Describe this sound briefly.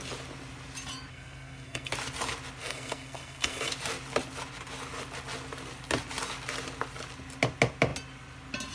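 A steady low hum throughout.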